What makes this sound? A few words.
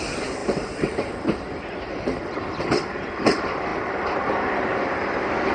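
train wheels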